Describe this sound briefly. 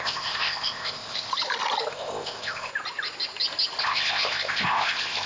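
Muddy water sloshing and gurgling as hands grope through a shallow, weedy ditch for fish.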